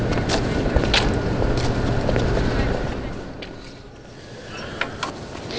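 Footsteps with a few sharp knocks and clinks of metal bistro chairs being picked up and carried, over a steady low hum. About halfway the hum stops and it turns quieter, with one more knock near the end.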